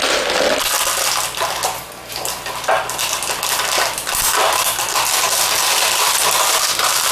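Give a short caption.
Plastic bag crinkling and rustling as a computer power supply and its cables are unwrapped from it, with molded paper-pulp packaging trays being handled.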